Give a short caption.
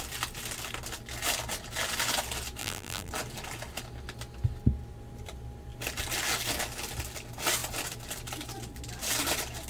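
Foil trading-card pack wrappers crinkling and being torn open, with cards handled and set down on a table, over a steady low hum.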